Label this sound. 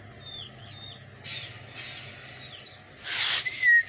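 parakeet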